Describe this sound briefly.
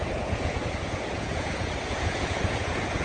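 Ocean surf washing onto the shore under a steady rushing noise, with strong wind buffeting the microphone in low, gusty rumbles.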